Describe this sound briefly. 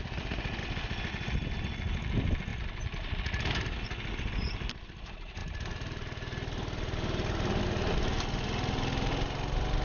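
Small single-cylinder engine of a Baja DB30 mini bike running while ridden.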